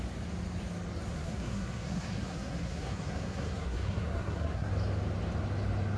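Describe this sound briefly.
Diesel locomotive of an approaching train, a low steady engine drone that grows gradually louder as it nears.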